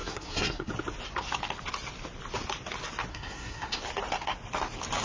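Hands handling a wreath of wired ribbon and deco mesh: faint, irregular rustling with small taps and clicks.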